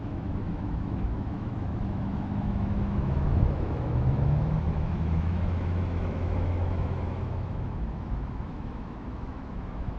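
Road traffic: a steady low rumble with a vehicle's engine hum that shifts in pitch through the middle and eases off after about seven seconds.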